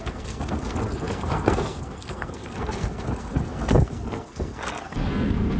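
Rustling of nylon tent fabric and irregular knocks and thumps as a handheld camera is carried out through a tent door. About five seconds in, the sound changes suddenly to strong wind buffeting the microphone.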